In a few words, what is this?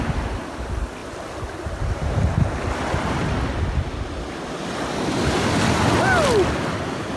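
sea waves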